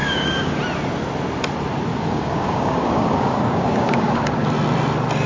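Steady rumble of road traffic, with a low engine hum growing louder about four and a half seconds in. A brief high call sounds near the start.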